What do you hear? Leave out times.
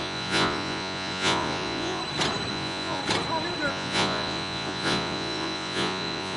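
Dog-chew stick cutting machine running.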